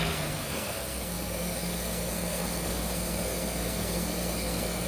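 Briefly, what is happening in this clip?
Mazak VTC-20C CNC machining centre running: a steady machine hum.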